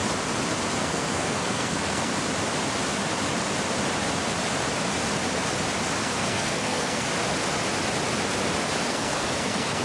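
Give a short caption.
Waterfall and creek white water rushing over boulders.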